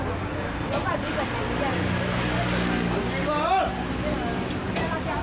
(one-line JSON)
{"title": "Sec., Ankang Rd., Xindian Dist., New Taipei City - In the market entrance", "date": "2012-01-18 17:15:00", "description": "In the market entrance, Traffic Sound\nZoom H4n+ Rode NT4", "latitude": "24.96", "longitude": "121.50", "altitude": "25", "timezone": "Asia/Taipei"}